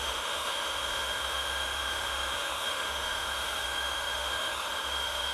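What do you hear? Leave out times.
Rebuilt National (Panasonic) EZ6813 cordless hammer drill, fitted with a brushless motor, drilling into concrete.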